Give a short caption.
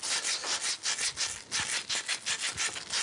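Emery cloth rubbed briskly back and forth over a copper pipe or fitting in quick, even strokes: cleaning the copper to bare metal before soldering.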